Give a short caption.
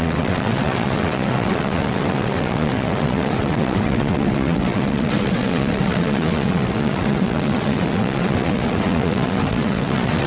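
Ocean surf breaking and washing over a rock wall in a steady rush, with wind buffeting the microphone.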